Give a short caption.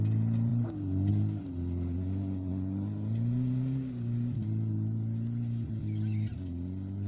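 VAZ 2101 Zhiguli with a swapped-in 1.7-litre Niva four-cylinder engine, revved hard while the car drifts on grass. The engine note drops and climbs again and again.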